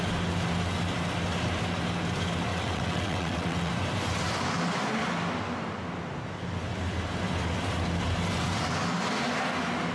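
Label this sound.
truck engine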